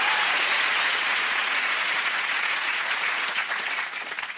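Studio audience applauding steadily, thinning out about four seconds in and cutting off abruptly at about five seconds.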